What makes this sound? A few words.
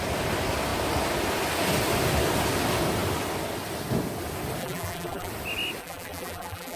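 ocean waves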